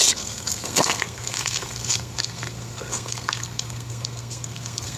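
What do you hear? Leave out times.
Sea urchin being handled and cleaned by hand: irregular crunching and crackling clicks from its spiny shell, with a utensil scraping inside the shell.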